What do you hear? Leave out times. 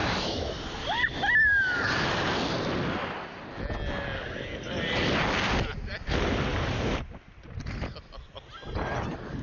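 Wind rushing over the on-board microphone of a SlingShot reverse-bungee ride as it launches and flies, with riders screaming and laughing.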